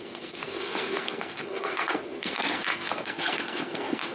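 A paper flour bag crinkling and rustling as rye flour is scooped out of it into a bowl, in a run of short crackles and ticks that starts about two seconds in.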